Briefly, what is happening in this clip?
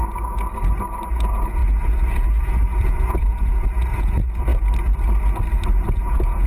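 Heavy wind rumble on the camera microphone as a mountain bike rides a dirt trail, with knocks and rattles from the bike over the rough ground.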